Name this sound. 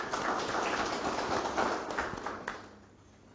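applause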